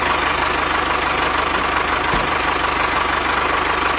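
Tractor engine idling steadily with an even low chug.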